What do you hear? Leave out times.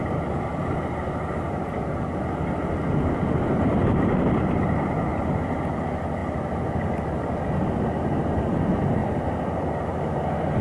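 Kubota DC-35 combine harvester running steadily as it cuts and threshes standing rice, its diesel engine working under load.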